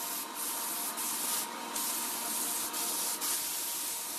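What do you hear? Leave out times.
Wood lathe running with a tool or sandpaper held against the spinning wood: a rough, continuous scraping hiss over a steady motor hum, broken by frequent small clicks.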